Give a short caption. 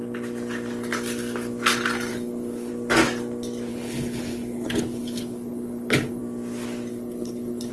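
Steady low hum of a motorised display turntable turning, with scattered light clicks and taps of handling.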